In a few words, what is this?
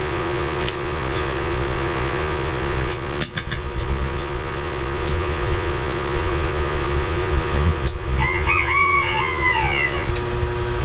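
rooster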